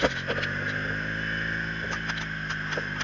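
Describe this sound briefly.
BMW R1200CL's boxer-twin engine running under way as the motorcycle climbs.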